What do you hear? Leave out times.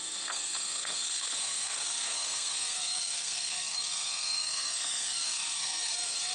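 Electric Blade SR RC helicopter in flight.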